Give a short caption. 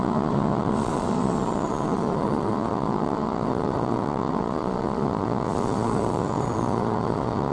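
Chiltern Railways diesel multiple unit running into the station past the platform.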